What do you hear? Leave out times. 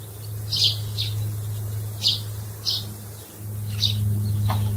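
Sparrows chirping.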